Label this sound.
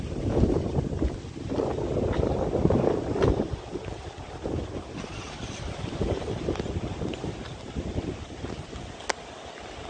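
wind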